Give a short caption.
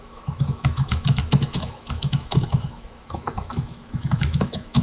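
Typing on a computer keyboard.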